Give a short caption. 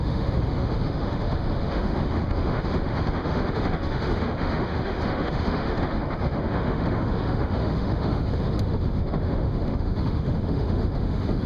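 Steady wind rushing over the microphone of a camera on a moving motorcycle, with the motorcycle running underneath at road speed.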